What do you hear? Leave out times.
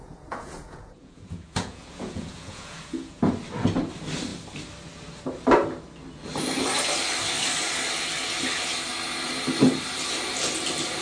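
Handheld bathroom shower spraying water onto a cat and the floor of a bathtub.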